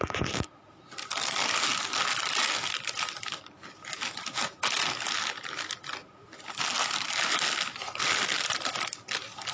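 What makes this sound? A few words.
plastic bag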